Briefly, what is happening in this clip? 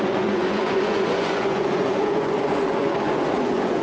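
Dirt-track race truck engines running on the oval: a loud, steady mechanical drone from several trucks, its pitch drifting slowly up and down.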